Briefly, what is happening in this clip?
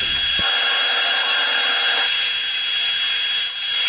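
Table saw running with a steady, thin high whine.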